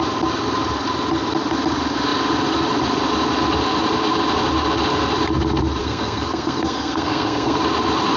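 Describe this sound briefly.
Royal Enfield Himalayan's single-cylinder engine running steadily while the bike is ridden along a dirt road, with a few sharp knocks from bumps along the way.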